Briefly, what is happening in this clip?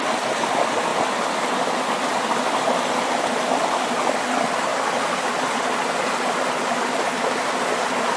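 Waterfall, many thin streams of water falling into a pool: a steady, even rush of water.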